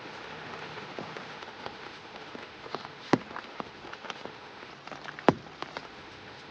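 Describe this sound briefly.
Steady rain falling.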